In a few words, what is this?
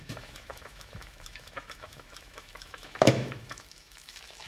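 bell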